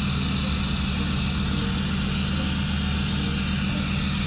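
Ford Ranger 3.2 five-cylinder turbodiesel idling steadily through a straight-through exhaust with no muffler, only a chrome tip.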